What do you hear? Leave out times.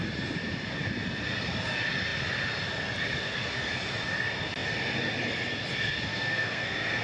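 F-16 fighter's jet engine running at taxi power.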